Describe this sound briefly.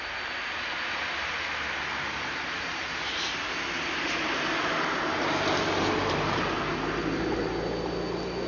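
Diesel railcar's engine running as the train pulls toward the listener over the points.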